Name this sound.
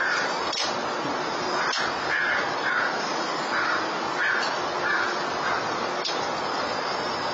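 bird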